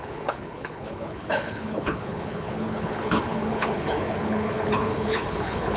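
Steel spatula tapping and scraping on a flat iron griddle as a kaladi kulcha is pressed and turned while it fries, with sharp irregular clicks every half second to a second over a steady noisy background.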